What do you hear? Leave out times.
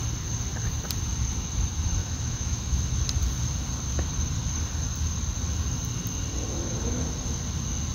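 Crickets chirping in a steady night chorus.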